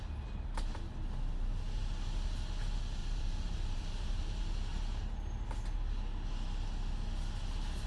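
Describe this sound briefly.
Double-decker bus's diesel engine running at low revs, a steady low rumble heard inside the upper-deck cabin as the bus crawls in heavy traffic, with a couple of brief rattling clicks.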